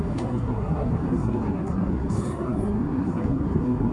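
Steady low roar of an Airbus A350's cabin in cruise: engine and airflow noise heard from inside the cabin.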